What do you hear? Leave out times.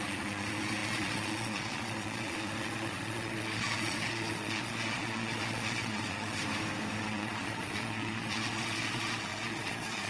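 Tractor-mounted forage harvester running steadily while it cuts and chops standing Napier grass: a continuous engine drone with a rushing noise from the cutter and blower on top, growing slowly louder as the machine comes closer.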